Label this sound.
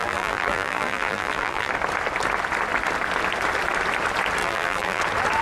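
applause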